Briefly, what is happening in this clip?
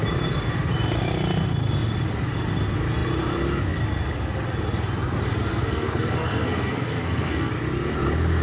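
Motorcycle riding on a city road: steady engine and road rumble with wind noise.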